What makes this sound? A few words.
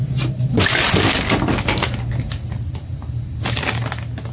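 packaging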